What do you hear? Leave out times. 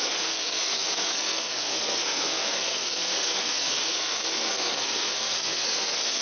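Compressed-air paint spray gun with a gravity-feed cup hissing steadily as paint is sprayed.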